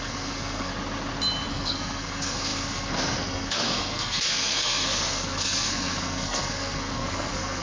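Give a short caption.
A wheeled excavator's diesel engine runs steadily while its grab tears down steel-framed glasshouses. Several bursts of crashing, clattering metal and glass come through.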